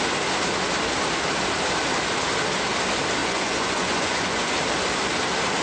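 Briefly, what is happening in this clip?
Heavy rain pouring steadily onto standing floodwater and wet ground.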